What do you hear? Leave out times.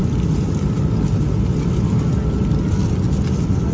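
Steady low roar of an airliner cabin in flight, with a faint constant hum, and a few light crinkles of plastic film being peeled off a meal tray.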